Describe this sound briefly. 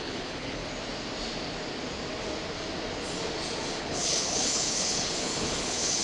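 New York City R160 subway car running at speed through a tunnel, heard from inside the car: a steady rumble of wheels on rail.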